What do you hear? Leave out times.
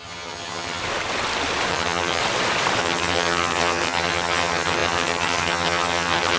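Rushing water of a small rocky stream.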